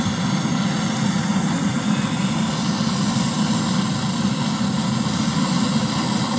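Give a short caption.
Portable butane gas torch burning steadily with an even rushing hiss while it heats a copper pipe joint on a refrigerator condenser for brazing.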